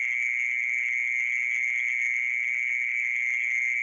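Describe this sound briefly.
Mole cricket's continuous high-pitched trill: one steady, unbroken buzzing tone that holds at the same pitch and loudness throughout. This is the night sound popularly credited to earthworms.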